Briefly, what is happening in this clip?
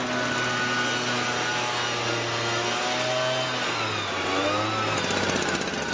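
Several backpack motorized mist-blower sprayers, each driven by a small two-stroke engine, running together at speed.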